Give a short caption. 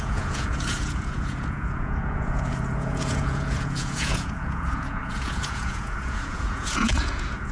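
Gravel and loose shale crunching and scraping as a heavy rock block is lifted and turned by hand, with scattered small clicks of stone, over a steady low hum.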